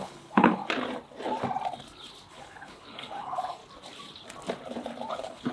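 White domestic turkeys calling several times with short pitched calls, mixed with a few sharp knocks.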